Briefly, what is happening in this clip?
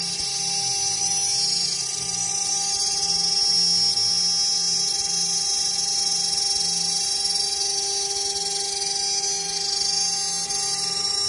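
High-speed CNC spindle running steadily.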